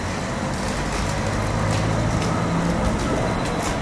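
Steady city street noise: a low traffic rumble with occasional sharp clicks.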